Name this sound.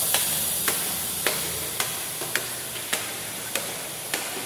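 footsteps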